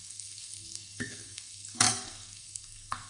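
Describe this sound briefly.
Chopped onion and peanuts frying in hot oil in a steel pot, a steady high sizzle.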